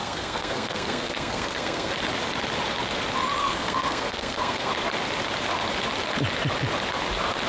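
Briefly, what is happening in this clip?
Steady rain falling and dripping onto surfaces, a dense patter of individual drops.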